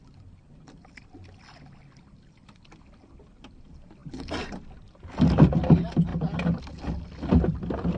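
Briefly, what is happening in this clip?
Irregular knocks, thumps and rustles as a fisherman works his line and gear in a small outrigger fishing boat, over wind buffeting and water slapping the hull.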